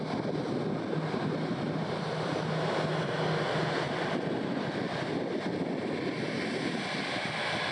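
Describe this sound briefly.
Airbus A321 jet engines running at taxi power.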